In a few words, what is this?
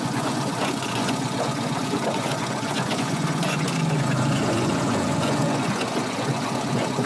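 boat motor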